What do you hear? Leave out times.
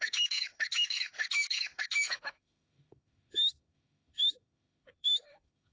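Grey francolin (teetar) calling. It gives a run of rapid clicking notes.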